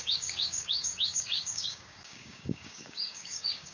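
A bird chirping in a quick series of short, high notes, about four or five a second, which pauses for a moment and then starts again. A single dull thump comes a little past halfway.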